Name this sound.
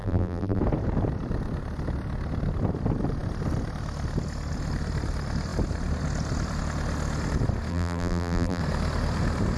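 tractor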